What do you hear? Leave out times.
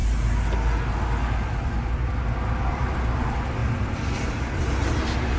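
Steady low rumble of a bus's engine and tyres at highway speed, heard from inside the cabin.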